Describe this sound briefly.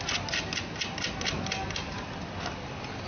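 Irregular light metallic clicks and clinks from a clutch motor's mounting bracket and bolts being handled and adjusted by hand.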